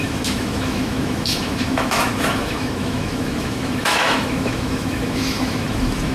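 A few light clicks and clatters of objects being handled, then one sharper, louder knock about four seconds in, over a steady low hum.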